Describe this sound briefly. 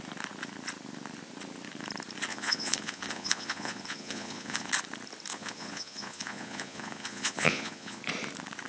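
Kitten purring faintly and steadily while suckling, with scattered small clicks.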